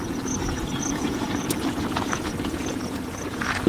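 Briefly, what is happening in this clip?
A large steel pot of fish curry bubbling as it simmers, with soft splashes as fried pomfret pieces are slid into it by hand.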